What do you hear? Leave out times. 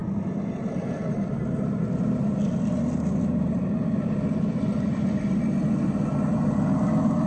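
Radio-controlled 1/10-scale model tank running: a steady, engine-like drone with a motor whine that drifts in pitch as it drives.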